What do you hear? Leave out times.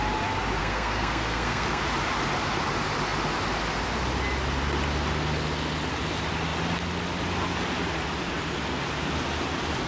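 Steady rush of floodwater.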